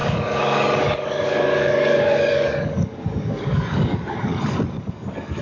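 Diesel engines of road-building machinery. For about three seconds a road roller's engine runs with a steady hum. The sound then turns to a rougher, uneven low rumble that comes and goes, from a motor grader's engine.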